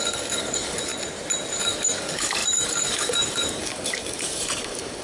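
Baitcasting reel cranked in short spells while a small warmouth is reeled to the bank, a thin whine from the reel's gears that stops about three seconds in. A few light clicks and splashes follow as the fish comes to the surface.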